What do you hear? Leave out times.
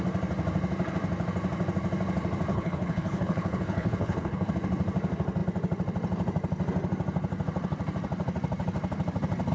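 Fairmont M9 motorcar's 8 hp Fairmont ROC single-cylinder two-stroke engine running steadily under way, a rapid even putt-putt of exhaust beats.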